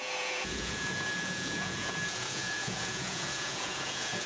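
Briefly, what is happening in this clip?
Vacuum cleaners sucking up aluminium shavings from a boat's deck. First a hose vacuum runs with a steady hum.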